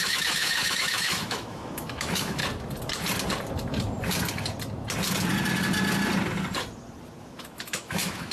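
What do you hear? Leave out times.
Yamaha Jog CG50 moped's 50cc two-stroke engine being kick-started.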